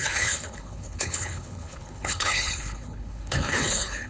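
A metal spoon stirring a thick pork and green chili stew in a stainless steel pot, scraping around the pan in strokes about a second apart with clicks where it knocks the sides, over a low sizzle of the dish cooking.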